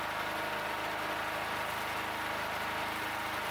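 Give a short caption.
Multipro GG 3900 portable generator engine running steadily under the load of an inverter stick welder, with the welding arc sizzling. The engine holds an even note without hunting.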